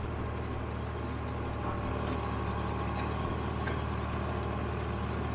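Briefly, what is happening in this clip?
Farm tractor engine running steadily while pulling a wheel hay rake.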